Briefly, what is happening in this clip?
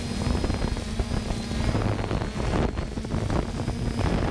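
Quadcopter drone's motors and propellers running, a steady buzz with a high whine whose pitch wavers slightly, mixed with wind rumbling on the microphone.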